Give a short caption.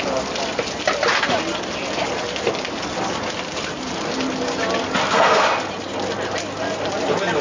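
Pan-fried dumplings sizzling steadily in oil in a large frying pan, with background voices.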